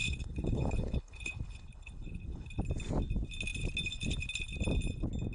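Feet crunching through deep snow in quick, irregular steps, with the metal tags on a dog's collar jingling on and off.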